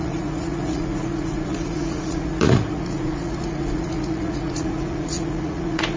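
Small metal-on-metal handling sounds as an old carburettor is taken apart with a screwdriver: light scratching and ticks, a sharper knock about two and a half seconds in and a smaller click near the end, over a steady low hum.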